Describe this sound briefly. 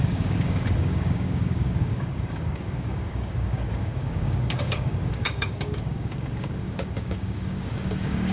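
Steady low background rumble, with scattered light clinks and scrapes of a metal ladle and utensils against stainless steel bowls as a spicy salad dressing is mixed.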